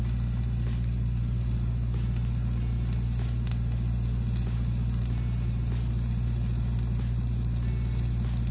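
Flux-cored arc welding: the arc gives a steady crackling sizzle over the constant low hum of the Red-D-Arc 300D engine-driven welding machine running.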